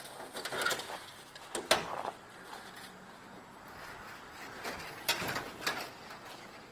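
Slow footsteps crunching on packed snow: a few short scraping crunches about a second apart, the loudest about two seconds in and just after five seconds.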